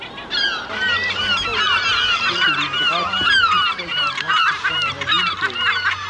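A cliff-nesting seabird colony: many birds calling at once in a dense, continuous chorus of short, overlapping cries.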